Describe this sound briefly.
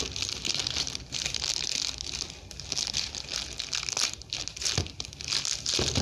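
Clear plastic wrapping being torn and crinkled off a toy box.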